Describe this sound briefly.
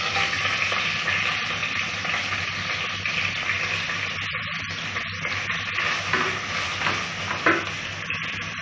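Sliced onions and curry leaves sizzling steadily in hot coconut oil in an open pressure cooker, stirred with a spatula.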